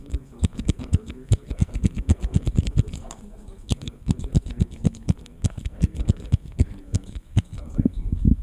Sound effects > Objects / House appliances
I use my mechanical pencil and click it multiple times.